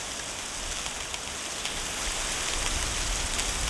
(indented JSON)
{
  "title": "Berlin, Tempelhofer Feld - wind in oak bush",
  "date": "2020-02-28 14:10:00",
  "description": "windy Winter day, wind in an small oak tree, dry leaves rattling in the wind\n(SD702, Audio Technica BP4025)",
  "latitude": "52.48",
  "longitude": "13.40",
  "altitude": "39",
  "timezone": "Europe/Berlin"
}